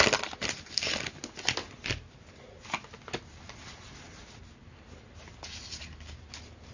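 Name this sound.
foil wrapper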